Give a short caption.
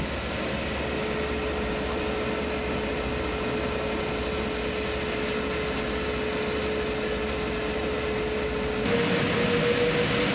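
Airbus A380's four jet engines running at taxi power as the airliner taxies past: a steady rushing noise with a held whine.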